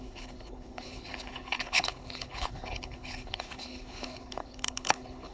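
Handling noise on a GoPro's microphone: irregular clicks, crackles and scrapes over a low rumble and a faint steady hum, with a quick run of clicks about five seconds in.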